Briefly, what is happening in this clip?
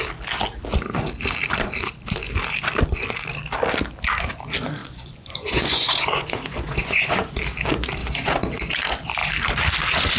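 A person biting and chewing food close to the microphone, a steady run of many small crunches and mouth clicks, mouthful after mouthful.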